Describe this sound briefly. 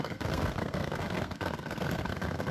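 Daytime fireworks: a dense, continuous barrage of rapid bangs and crackling.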